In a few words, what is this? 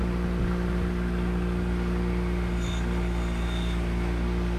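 bench grinder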